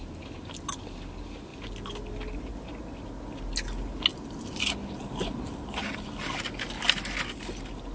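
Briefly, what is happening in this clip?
Close-miked biting and chewing of breaded chicken pieces dipped in sauce.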